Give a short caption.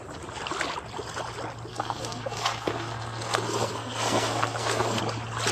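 Legs wading through knee-deep floodwater, sloshing and swishing with each stride in an irregular rhythm.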